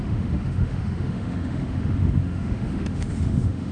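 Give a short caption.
Steady low outdoor rumble.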